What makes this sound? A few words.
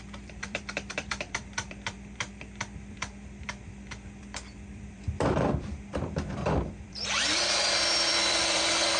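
cordless drill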